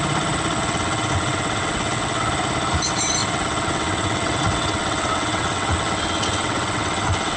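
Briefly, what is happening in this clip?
A machine running with a steady hum made of several fixed pitches.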